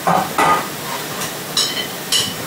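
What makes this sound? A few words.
rat play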